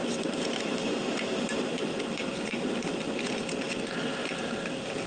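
Small, irregular clicks and taps of hard plastic model-kit parts being handled and pressed together, over a faint steady hum.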